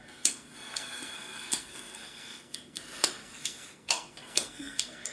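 Scissors snipping a plastic drinking straw that air is being blown through, in about seven sharp clicks spread over the few seconds; the straw itself gives out only a faint sound.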